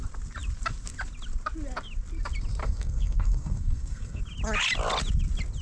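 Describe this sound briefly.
A flock of chickens clucking and calling.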